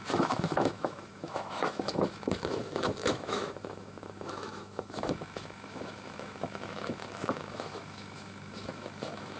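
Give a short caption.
Hands working yarn through felt: irregular rustling, scratchy pulls and small clicks as the yarn is drawn through and the felt is handled.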